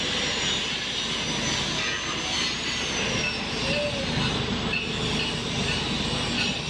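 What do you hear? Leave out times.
Shielded metal arc (stick) welding on a large steel pipe joint: a steady, dense crackle from the burning electrode.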